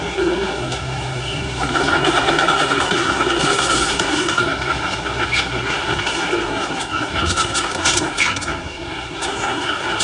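Small crawler bulldozer's diesel engine running under load as its blade pushes soil, with a steady metallic whine and scattered clanks from the steel tracks. The low engine note falls away for a few seconds past the middle and comes back near the end.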